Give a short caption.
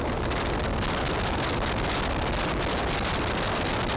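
Motorcycle on the move.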